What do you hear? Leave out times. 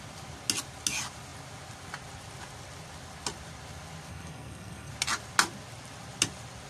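Pancit bato noodles frying in a pan with a low steady sizzle.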